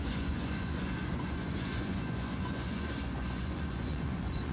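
Freight train of flatcars rolling past: a steady heavy rumble of steel wheels on the rails, with a faint, thin, steady wheel squeal above it.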